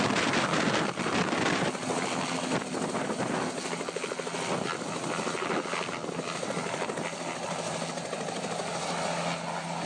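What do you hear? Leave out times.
Bell 206 JetRanger helicopter lifting off at full rotor speed and flying away: a loud, even chop of the rotor blades with turbine whine.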